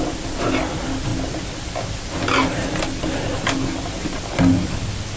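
Small clicks and taps of hard plastic and metal parts as a Lenovo IdeaCentre Q180 mini PC is handled and its parts are pressed together during reassembly. Two sharper clicks stand out, one near the middle and one about four and a half seconds in.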